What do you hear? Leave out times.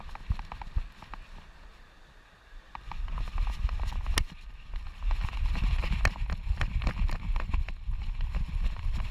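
A dog's footfalls on sand heard through a camera strapped to its back: quick, rhythmic thuds with the harness and camera jostling.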